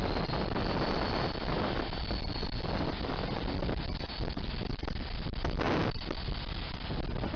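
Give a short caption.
Wind buffeting the camera's microphone: a loud, steady rumble, with ocean surf breaking on the beach beneath it.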